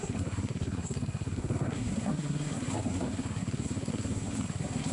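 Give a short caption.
GPX Moto FSE300R dirt bike's engine running at a steady, low-pitched drone.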